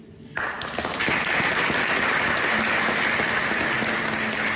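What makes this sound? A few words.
audience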